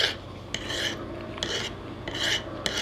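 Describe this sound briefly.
A metal fork scraping across a wooden plate, gathering up the last of the pasta. A few faint scrapes early.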